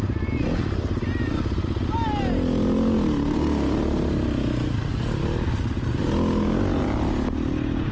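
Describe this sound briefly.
Enduro dirt bike engine idling steadily.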